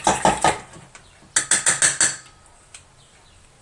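A metal utensil beating rapidly against a small stainless steel pan: two quick runs of sharp clicks, about six a second, the second stopping a little past two seconds in.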